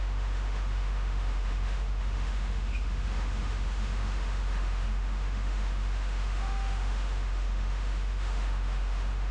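Heavy rain and tyre spray hissing on a wet road, heard from inside a moving truck's cab over the steady low drone of its engine.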